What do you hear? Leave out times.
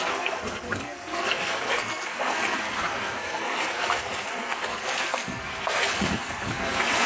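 Small waves washing onto a sandy shore, with wind buffeting the microphone.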